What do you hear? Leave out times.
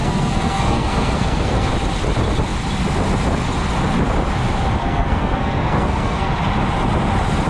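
Steady, loud wind rushing over a bike-mounted action camera's microphone as it moves at race speed in a cycling pack.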